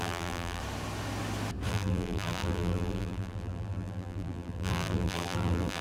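1990 Chevrolet Silverado SS454's 454 big-block V8 running through its exhaust. The engine revs up right at the start, settles to a steady idle, and is blipped on the throttle a few times: twice a couple of seconds in and three times near the end.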